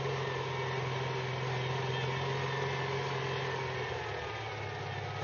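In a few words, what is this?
engine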